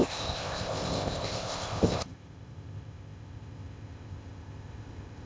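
A nearby engine idling with a steady low hum, with two loud bumps, one at the start and one about one and a half seconds in. The engine cuts off suddenly a little over one and a half seconds in, leaving only a faint steady hiss of outdoor background.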